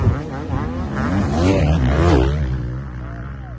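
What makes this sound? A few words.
off-road vehicle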